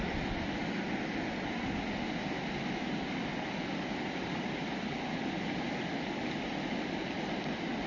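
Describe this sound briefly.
Fast, turbulent river water rushing steadily.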